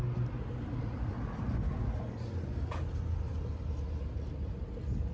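Low, steady rumble of city street traffic, a vehicle engine running close by, with a single short click about two and a half seconds in.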